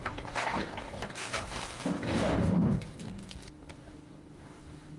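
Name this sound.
clatter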